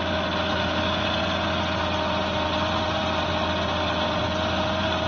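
Car engine idling steadily, a constant hum with a steady tone and no change in speed.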